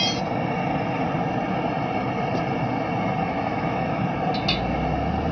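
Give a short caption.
Steady rushing of a stove burner's flame under a brass pot of boiling chai.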